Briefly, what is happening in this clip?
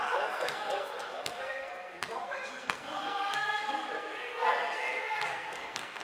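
Basketball game in a gym: voices of players and spectators calling out, with a ball bouncing on the court floor.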